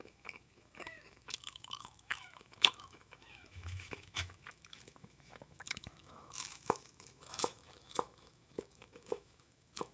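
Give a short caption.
Close-miked biting and chewing of a quesadilla.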